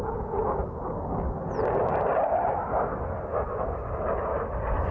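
Steady distant roar of an A-10 Thunderbolt II attack jet, swelling a little about one and a half seconds in, over a low rumble of wind on the microphone.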